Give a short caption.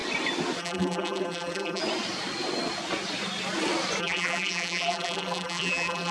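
Birds chirping and calling in a forest canopy.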